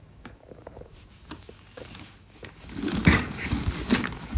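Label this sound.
plastic packaging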